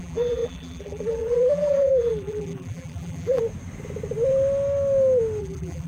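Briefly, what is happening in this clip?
A domestic ringneck dove (puter pelung) cooing repeatedly.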